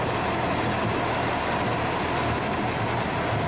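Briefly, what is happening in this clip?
Farm tractor engine running steadily while it drives a towed pumpkin seed extraction machine, with a steady whine over the engine noise.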